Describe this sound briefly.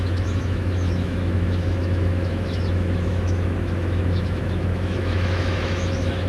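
Steady low engine drone of harbour work vessels, a floating crane and an anchor-handling boat, broken by two brief drop-outs to silence at the cuts. Faint high chirps are heard over it in the last part.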